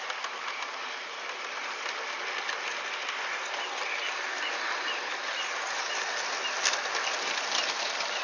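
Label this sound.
model train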